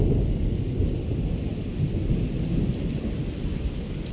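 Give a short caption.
Heavy rain pouring steadily onto wet pavement with an even hiss, while low rumbles of thunder swell and fade several times.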